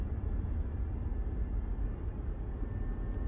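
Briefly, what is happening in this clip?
Steady low rumble of a car driving along a city street, heard from inside the cabin: engine and tyre noise at a constant cruising pace.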